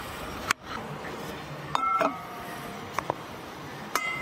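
A few faint knife taps on a plastic cutting board. Then a small stainless steel bowl clinks and rings briefly twice, about two seconds in and again near the end, as the cutting board knocks against it to tip chopped tomato in.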